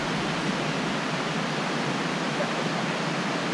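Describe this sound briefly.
Steady rushing of white water in the creek below the bridge.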